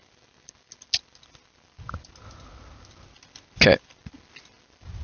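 A quiet stretch with a faint click, then one sharp, loud click of a computer key about four seconds in as the Blender file is saved. A faint low rustle follows near the end.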